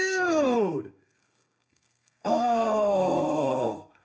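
A man's two long, drawn-out wordless exclamations of amazement, each sliding down in pitch: the first lasts about a second, the second begins about halfway through and runs about a second and a half, with a quiet pause between.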